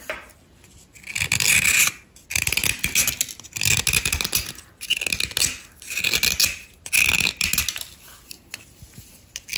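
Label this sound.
knife scraping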